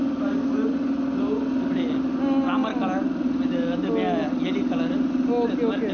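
A steady low hum with people talking over it.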